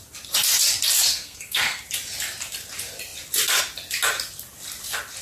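People eating rice and chicken curry with their hands from steel plates: chewing, lip-smacking and mixing sounds in about half a dozen short, irregular bursts.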